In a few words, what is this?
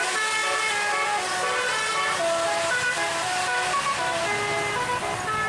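bus horn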